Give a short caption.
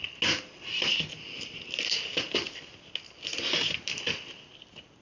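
A cardboard VHS sleeve being handled.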